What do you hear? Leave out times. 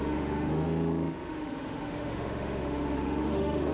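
Straight-piped diesel truck engine, heard from inside the cab with the windows down, pulling hard up through the gears: the revs climb and drop at each of about seven upshifts.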